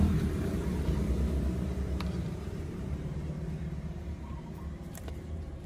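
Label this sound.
vehicle engine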